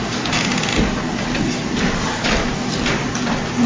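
Soft, irregular footsteps of a person crossing a stage, a few faint knocks over the steady hiss of a theatre auditorium.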